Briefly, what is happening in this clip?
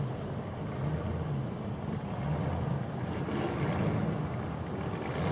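Hot rod, rat rod and classic car engines running through loud exhausts as a line of cars drives slowly past. There is a regular throbbing swell.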